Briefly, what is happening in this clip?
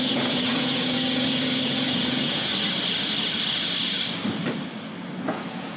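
High-frequency canvas welding machine running.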